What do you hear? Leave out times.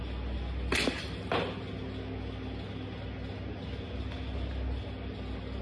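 A Converse high-top sneaker stamping down on a halved orange on a tile floor, crushing it.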